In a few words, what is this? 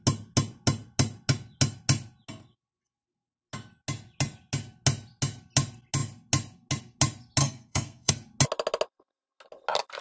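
hammer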